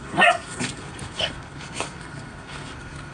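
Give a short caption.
Dogs barking.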